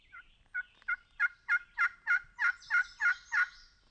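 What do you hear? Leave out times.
Wooden turkey box call worked by hand, giving hen yelps.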